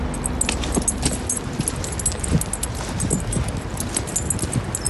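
Metal rings and clips on a dog's harness and lead jingling in quick, light clinks as the dog walks on the lead, with footsteps on paving stones.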